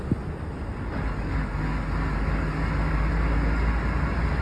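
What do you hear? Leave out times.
Road traffic heard from inside a moving vehicle.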